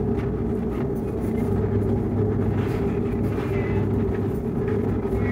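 Sharpie marker scratching and squeaking faintly across an album cover as it is autographed, over a steady low room hum.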